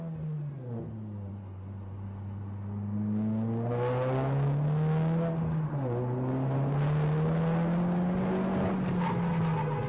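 Car engine accelerating hard, its revs climbing and dropping back with gear changes, about a second in and again about six seconds in; it gets louder about three and a half seconds in.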